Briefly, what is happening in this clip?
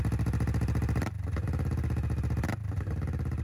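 2020 Kawasaki Ninja 650 parallel-twin engines with the dB killers removed, heard one after the other.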